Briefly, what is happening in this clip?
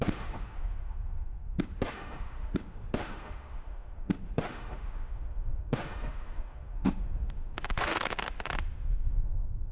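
A World Class Hillbilly Hero 200-gram firework cake firing its shots.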